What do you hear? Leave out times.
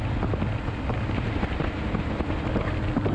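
Ultralight aircraft's engine running steadily in flight, with heavy wind rush on the microphone.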